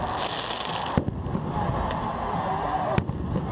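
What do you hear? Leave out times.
Pyrotechnic bangs at a stadium.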